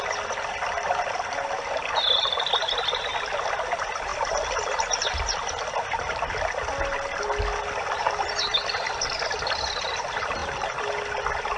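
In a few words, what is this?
birds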